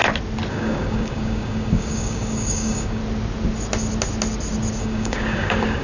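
Marker pen scratching on a whiteboard as a lamp symbol is drawn: one longer stroke about two seconds in, then a quick run of short strokes, with a few light taps of the pen tip.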